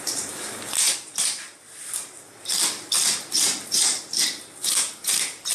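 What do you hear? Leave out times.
Scales being scraped off a large catla fish with a hand scaler.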